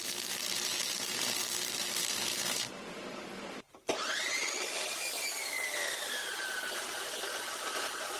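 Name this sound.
welding and chop saw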